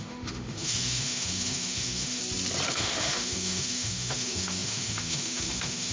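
Diced bacon frying in a hot cast-iron skillet: a steady sizzle that starts abruptly about half a second in, with a brief louder flare around two and a half seconds in.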